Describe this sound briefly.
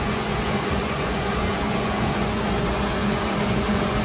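Jet boat's engine running hard and steady at speed during a drag race, with water and wind rushing past.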